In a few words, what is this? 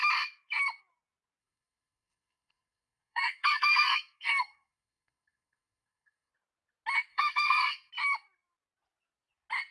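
junglefowl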